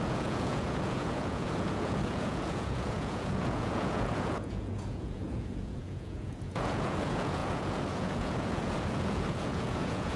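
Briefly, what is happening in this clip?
Steady rushing roar of tornado winds on storm footage, played over loudspeakers in a lecture hall.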